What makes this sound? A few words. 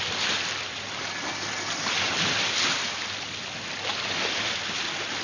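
waves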